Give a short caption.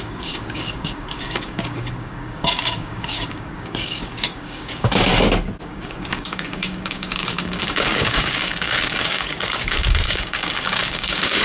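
Plastic zip-top bag of chicken and marinade crinkling and rustling as it is squeezed and sealed.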